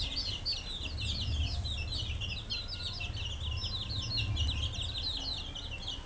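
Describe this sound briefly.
A flock of young chicks peeping continuously, many short high chirps overlapping.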